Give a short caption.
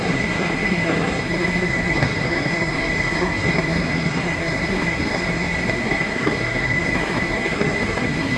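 Steady helicopter noise of turbine and rotors, with a constant high whine over it.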